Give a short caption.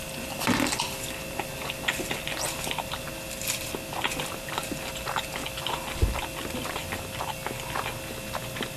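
Chewing and biting of thick-crust pizza, with small wet mouth clicks and smacks, over a steady background hum.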